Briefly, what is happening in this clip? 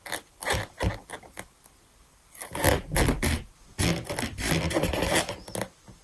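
The base of a head-knocker figurine pressed and shifted against an inflated long rubber modelling balloon, the rubber scraping and rubbing in irregular scratchy stretches with short pauses.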